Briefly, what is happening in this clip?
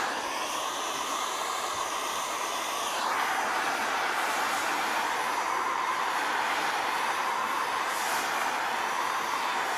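Gas torch burning with a steady hiss, heating a steel door-bottom panel for lead loading.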